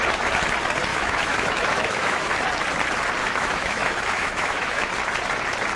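Audience applauding, a steady clapping that holds without a break.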